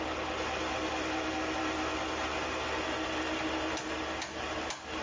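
Chinese mini lathe running with its spindle and chuck turning free, not yet cutting: a steady motor-and-gear hum with a high whine. The steady sound dips briefly a couple of times near the end.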